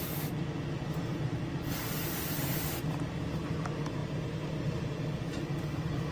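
Airbrush spraying shading-gray paint through a stencil onto a lure in two short hisses of about a second each. A steady low hum from the spray booth's exhaust fan runs underneath.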